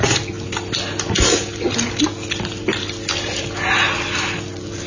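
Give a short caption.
Gnawing and tearing meat off a large bone.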